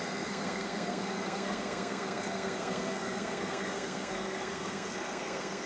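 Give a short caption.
Boeing 757 jet engines heard from inside the cabin over the wing at low thrust while the aircraft taxis and turns on the runway: a steady rushing hum with several held tones, and no spool-up.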